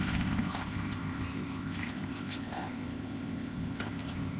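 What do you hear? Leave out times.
Shallow muddy water splashing and sloshing a few times as hands and legs move through it, over the steady hum of a small engine running in the background.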